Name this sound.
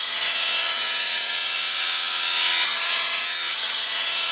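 electric arc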